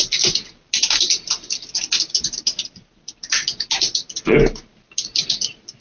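Fast typing on a computer keyboard, bursts of key clicks with short pauses between them, as code is entered. About four and a half seconds in there is one louder, duller thump.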